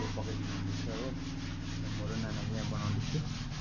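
Rapid, rhythmic scraping or rubbing strokes, about five a second, over a steady low hum.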